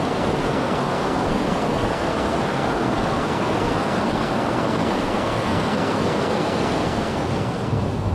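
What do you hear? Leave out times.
Mountain stream water rushing steadily over rocks and small falls.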